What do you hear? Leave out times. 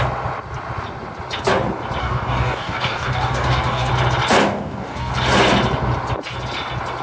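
Excavator's diesel engine running steadily as it holds the gantry up.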